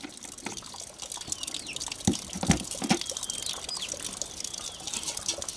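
Water trickling and splashing at an outdoor tap's concrete basin, with a few dull knocks about two and a half seconds in. Small birds chirp in the middle.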